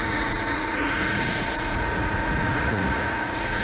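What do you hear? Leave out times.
Radio-controlled T-Rex 600-size helicopter running with a steady whine.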